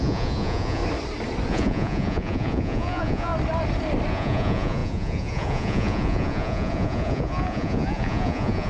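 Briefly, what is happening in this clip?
Loud, steady wind buffeting the microphone, with faint shouts and voices.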